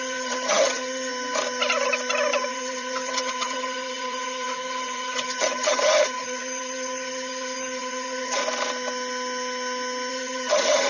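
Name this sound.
sewing machine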